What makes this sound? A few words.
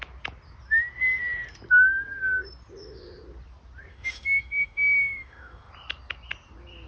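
whistling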